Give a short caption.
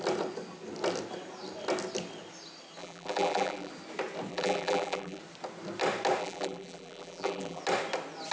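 Steel bar clamps and F-clamps being fitted and tightened across a glued-up wooden panel: scattered sharp metallic clicks and clacks as the jaws slide along the bars and knock against the wood.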